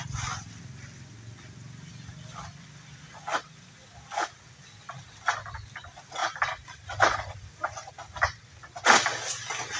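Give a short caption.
Irregular sharp cracking and scraping strokes of a long-pole palm sickle (egrek) hacking and pulling at oil palm fronds high in the crown, with rustling of the fronds.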